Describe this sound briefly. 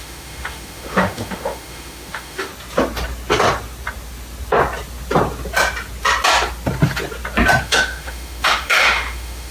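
Irregular series of sharp clicks, taps and clatters of dinner being prepared in a kitchen, some with a brief ring like a dish or utensil struck.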